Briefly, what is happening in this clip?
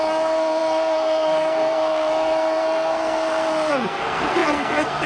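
Male Spanish-language radio football commentator's goal cry.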